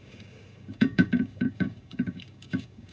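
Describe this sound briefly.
Dried oak leaves and dyed paper crackling and rustling as fingers lift and handle them.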